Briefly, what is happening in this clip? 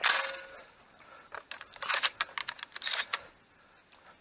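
Beretta shotgun firing.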